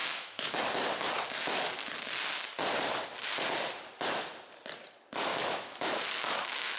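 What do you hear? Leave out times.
Aerial firework shells bursting in quick succession during a fireworks display.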